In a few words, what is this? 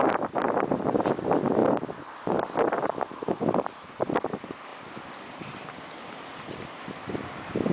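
wind noise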